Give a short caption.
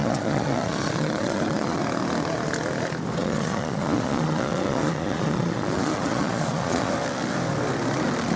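Enduro dirt bike engines revving hard, the pitch rising and falling as the riders work the throttle on a dirt hill section.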